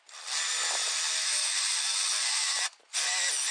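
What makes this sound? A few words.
metal scraping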